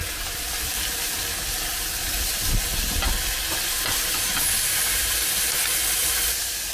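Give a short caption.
Paneer cubes and tomato frying in a steel saucepan on a portable gas stove, with a steady sizzle.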